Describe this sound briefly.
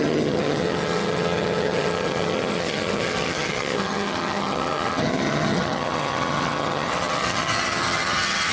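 Ducati Panigale V4 SP2's V4 engine through an Akrapovic slip-on exhaust, ridden under hard throttle. The engine note climbs with the revs and drops sharply at each gear change, several times over.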